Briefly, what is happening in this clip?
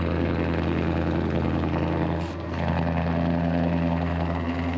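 Dodge Charger Scat Pack Widebody's 392 Hemi V8 with its mid muffler deleted, cold-started.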